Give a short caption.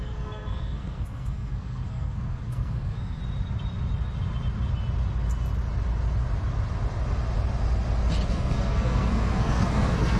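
Diesel locomotive engine rumble, heavy and steady, building louder as the locomotive approaches.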